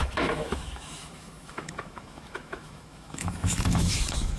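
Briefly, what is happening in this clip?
Clicking, knocking and rattling of the central-locking actuator and its linkage rod being worked into place inside an Opel Vectra B door.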